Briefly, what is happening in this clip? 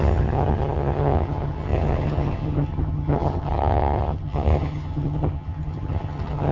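GOTRAX GX3 electric scooter riding over a dirt and gravel path: a steady rumble of tyres on loose ground with a few brief knocks, and wind buffeting the microphone.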